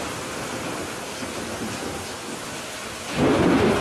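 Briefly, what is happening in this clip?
Rainstorm.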